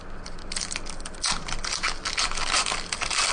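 Foil wrapper of a Panini trading card pack being torn open and crinkled by hand: a quick run of sharp crackles and crunches.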